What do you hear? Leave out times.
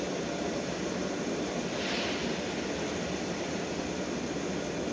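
Steady low rumble of an electric train approaching in the distance, blended with the station's background noise.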